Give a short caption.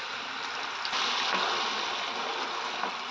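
Hot oil sizzling steadily in a metal kadai as a tempering of peanuts, green and dried red chillies and curry leaves fries, with a steel spoon clicking against the pan now and then as it is stirred.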